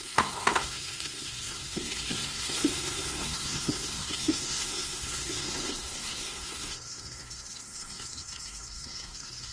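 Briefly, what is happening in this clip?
Ghee sizzling in a large aluminium pot with sliced onions frying in it, a steady hiss. A wooden spatula scrapes and knocks against the pot a few times.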